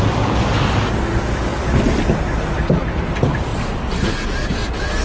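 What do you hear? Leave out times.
Steady rushing wind and road noise with a low rumble, as from a car driving at speed.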